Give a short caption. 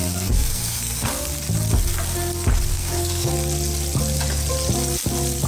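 Sliced garlic, spring onions and red chillies sizzling in hot oil in a non-stick frying pan, a steady hiss.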